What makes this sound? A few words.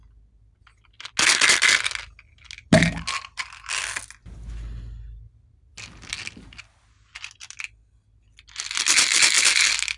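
crackling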